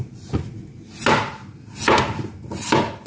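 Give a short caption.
Kitchen knife slicing peeled raw potatoes into rounds on a plastic cutting board.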